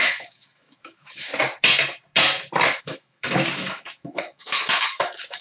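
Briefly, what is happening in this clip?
Plastic shrink-wrap being torn off a sealed trading card box, crackling and crinkling in irregular sharp bursts with brief pauses between them.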